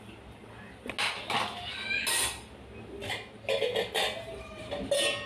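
Metal cookware clinking and clanking as a steel lid is handled against the kadhai to cover it. There are several separate knocks, some with a brief metallic ring, and the loudest comes a little over two seconds in.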